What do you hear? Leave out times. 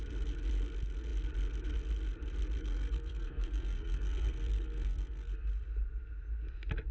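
Wind rushing over a handlebar-mounted camera's microphone on a road bike at speed, mixed with passing road traffic.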